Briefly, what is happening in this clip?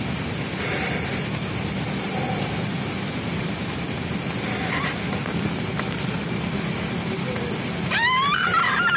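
Newborn kitten mewing for its absent mother: a few faint mews.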